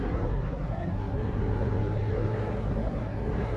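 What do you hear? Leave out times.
Cessna 172's piston engine and propeller running steadily, heard as a loud drone inside the cockpit while the plane descends on final approach.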